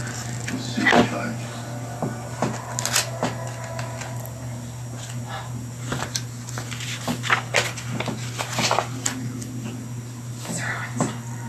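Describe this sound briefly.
Plastic LEGO model and bricks being handled on a table.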